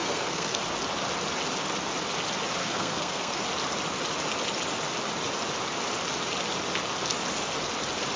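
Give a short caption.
Steady rain falling on a car, heard from inside the cabin: an even hiss of drops on the windshield and body, with no other sounds standing out.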